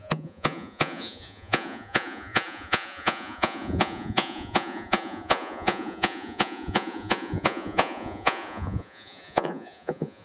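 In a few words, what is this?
hammer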